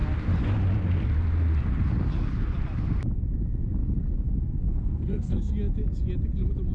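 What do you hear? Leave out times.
Wind buffeting a camera microphone in paragliding flight: a loud, steady low rumble.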